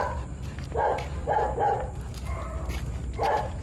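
Dog barking: five short barks, three close together in the first two seconds and one more near the end.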